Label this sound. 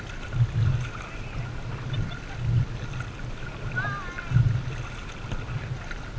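kayak paddling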